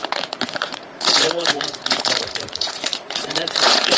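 Foil trading-card pack wrapper crinkling as it is handled and tossed onto a pile of empty wrappers, in short bursts at the start, just past a second in, and near the end.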